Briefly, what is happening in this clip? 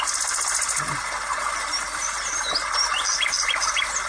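Birds chirping, with short calls and quick trills repeating on and off, over a steady hum of insects.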